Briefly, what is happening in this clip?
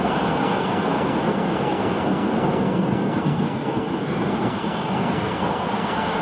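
Running noise inside an AnsaldoBreda Sirio light-rail tram moving along its track.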